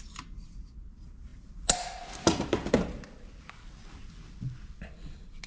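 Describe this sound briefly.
Hard objects being handled on a work surface: a few faint clicks.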